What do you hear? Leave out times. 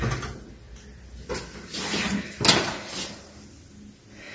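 An interior door being handled: a few scattered clicks and knocks from the door and its latch.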